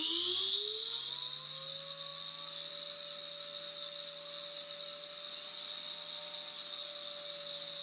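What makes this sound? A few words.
angle grinder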